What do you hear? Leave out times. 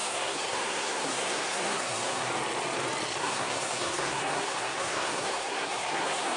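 A field of dirt-track stock cars racing, their engines blending into one steady, continuous noise.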